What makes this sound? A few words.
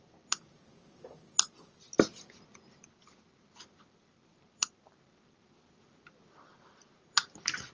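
computer mouse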